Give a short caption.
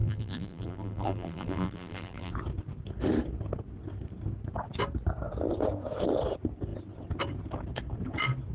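Close-miked eating sounds.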